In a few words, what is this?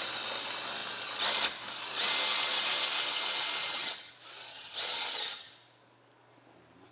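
cordless ratchet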